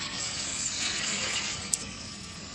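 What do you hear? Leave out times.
Fire hose water spraying onto a burning pickup truck: a steady, loud rushing hiss of spray and steam over a low steady rumble.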